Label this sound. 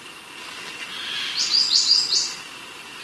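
songbird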